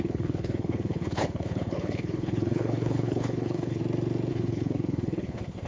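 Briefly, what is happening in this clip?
Motorcycle engine running under way, with road and wind noise on the microphone.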